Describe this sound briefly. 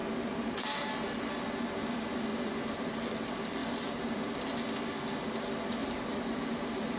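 TIG welding arc on 1/8 inch steel, a fused pass without filler.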